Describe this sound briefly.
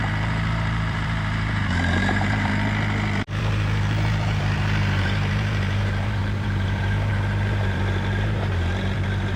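Komatsu D20 bulldozer's diesel engine running steadily.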